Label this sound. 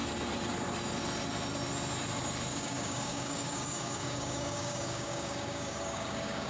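freight train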